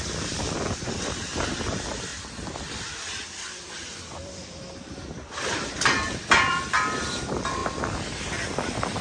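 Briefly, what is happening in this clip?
Vehicle engine running and wind on the microphone as an engineless SUV is pulled along on a tow strap across concrete.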